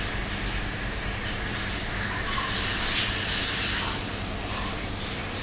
Kitchen noises microwave
6 minutes 20 secs of Lunch time Kitchen noises with cooking eggs, microwave open close and use, gas hiss, mugs clings, light washing up noises open drawers reset pans, cups and mugs
clings, cooking, eggs, gas, hiss, Kitchen, microwave, mugs, up, washing